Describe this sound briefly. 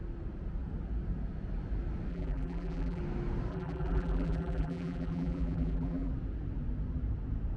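Steady city road traffic: cars, motorbikes and buses passing on a busy multi-lane road, swelling louder as vehicles go by.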